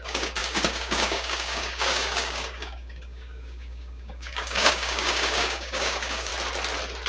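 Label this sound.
plastic bag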